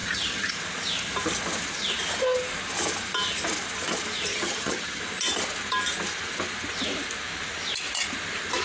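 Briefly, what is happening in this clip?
A pot of dark tamarind liquid boiling hard, a steady bubbling hiss.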